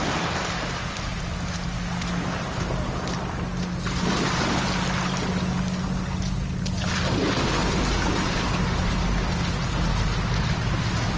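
Small Gulf of Mexico waves breaking and washing up the beach in surges, the biggest wash about halfway through and another a little later, over a steady low hum.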